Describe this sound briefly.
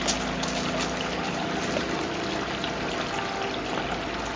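Garden ball fountain trickling steadily, water running over the sphere and spilling into the pot and small bowl below.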